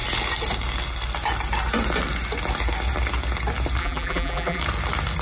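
Eggs sizzling steadily as they fry in a stainless steel pan greased with cooking spray. A spatula scrapes against the pan a few times, with sharp strokes about one and a half and two seconds in, as the eggs are pushed apart.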